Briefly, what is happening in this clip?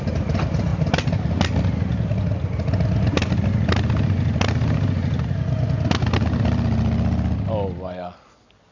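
Harley-Davidson Softail Standard's Milwaukee-Eight 107 V-twin, breathing through a Jekill & Hyde exhaust with short headers and short end mufflers, being ridden along a street.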